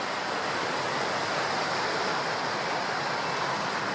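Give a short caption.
Steady rushing noise of wind and sea.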